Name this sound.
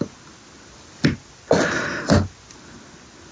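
putty knife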